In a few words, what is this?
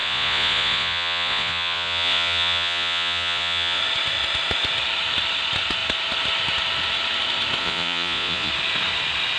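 electric drill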